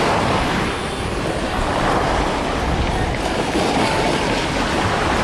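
Steady rush of surf and wind at the shore, with wind buffeting the microphone as a low rumble.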